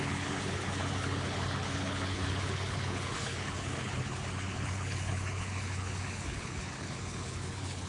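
A steady low motor hum over a wash of water noise, weakening a little near the end.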